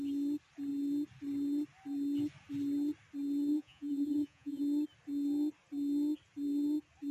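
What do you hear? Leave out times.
Quail lure call.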